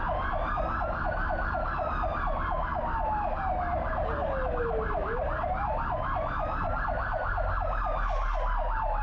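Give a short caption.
Fire truck sirens heard from inside the cab.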